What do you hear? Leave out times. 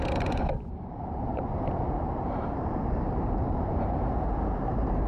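Bicycle riding noise picked up by a camera on the handlebar stem: steady tyre and wind rush with a few sharp knocks and rattles over bumps.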